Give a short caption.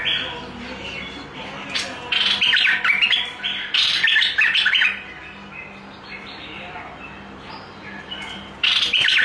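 Caged stripe-throated bulbul singing.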